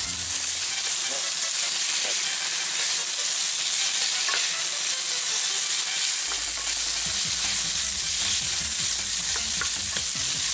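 Eggplant, manganji peppers and crumbled hamburger sizzling in a frying pan as a wooden spatula stirs and turns them, a steady frying hiss with a few light knocks of the spatula against the pan.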